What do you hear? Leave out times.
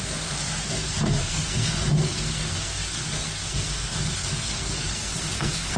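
Knife and hand handling juvenile rock bream on a cutting board while they are scaled and cleaned: short knocks and taps at irregular intervals over a steady hiss and a low hum.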